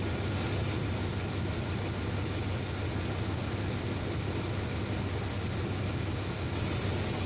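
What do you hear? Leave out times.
Diesel-electric locomotive idling at a standstill, a steady low engine drone over an even hiss.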